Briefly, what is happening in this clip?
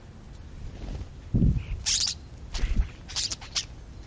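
Birds feeding at a scrap pile right by the microphone: a few bursts of wing-flapping.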